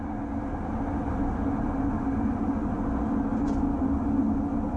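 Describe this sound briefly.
Cabin noise inside a JR East E257 series electric train running along the line: a steady rumble of the wheels on the rails and the running gear.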